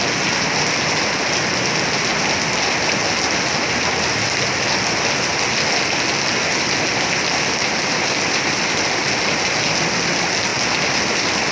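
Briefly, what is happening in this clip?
Heavy rain falling steadily, an even, unbroken hiss of raindrops with no let-up or change.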